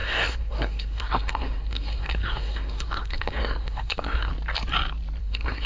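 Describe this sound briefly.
Close-miked eating sounds of spicy beef bone marrow: chewing with irregular crisp, crunchy bites and wet mouth clicks, the food close to a clip-on microphone. A steady low hum sits underneath.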